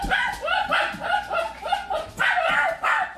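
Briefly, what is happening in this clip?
Small dog barking rapidly and repeatedly in quick runs of short, high barks.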